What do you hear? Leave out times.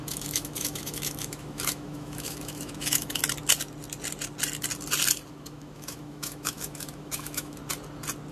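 Nail transfer foil being pressed and rubbed onto fingernails: crinkling foil and many small clicks of long nails against the foil and each other, with a steady low hum underneath.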